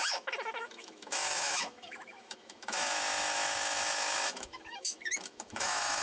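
Pneumatic impact wrench removing the rear wheel's lug bolts on a 1987 VW Vanagon: four bursts of hammering, the third the longest at over a second, with small rattles of the bolts and wrench between them.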